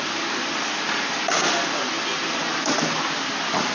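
Sharp impacts from a sword-and-shield sparring bout: one loud smack about one and a half seconds in, echoing briefly, then three lighter knocks near the end.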